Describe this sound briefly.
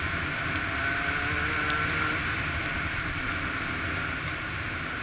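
Yamaha YZ125 two-stroke single-cylinder motocross engine accelerating through the gears, its revs climbing in a series of rising sweeps.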